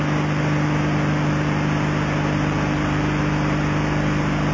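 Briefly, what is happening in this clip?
Steady low electrical hum in several tones over a constant hiss, the noise floor of an old video recording's soundtrack.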